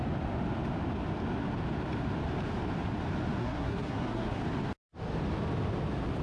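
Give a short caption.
Steady rush of a rain-swollen stream and waterfall, a continuous noise without let-up, broken by three brief silent dropouts.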